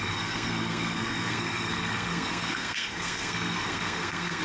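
Kitchen knife cutting a raw peeled potato into fry strips on a wooden cutting board: one sharp knock of the blade on the board about three seconds in and a few lighter taps near the end, over a steady low hum.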